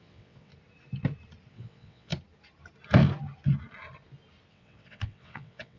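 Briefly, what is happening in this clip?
Light clicks and scrapes of a small screwdriver and fingers working at the carbon-brush holder of a blender's universal motor.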